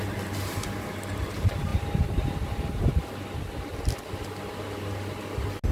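Steady machine hum with a faint constant tone, and light rustles of the plastic wrapping on a book being handled. The hum cuts off abruptly near the end.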